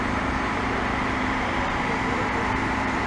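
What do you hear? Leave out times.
A small petrol engine running steadily over street traffic noise. The sound shifts abruptly several times.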